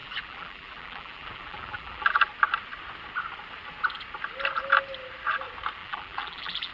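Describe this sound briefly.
Small birds pecking and shuffling through seed on a wooden platform feeder: faint, irregular taps and scratches, coming in small flurries.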